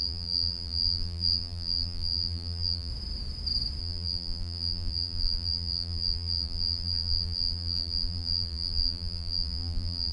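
Cricket trilling: a single high-pitched tone pulsing rapidly and steadily, over a low rumble.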